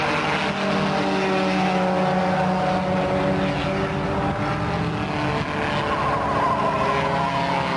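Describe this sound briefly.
A pack of four-cylinder stock cars racing together, several engine notes overlapping and slowly rising and falling in pitch as the cars go round the oval.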